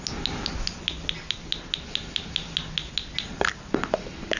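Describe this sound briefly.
Fingers rubbing and picking at a dry grape stem close to the microphone: scattered scratches and clicks.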